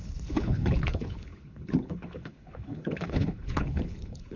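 Small boat afloat: water slapping and knocking against the hull under a steady low rumble, with scattered knocks and clicks of gear in the boat.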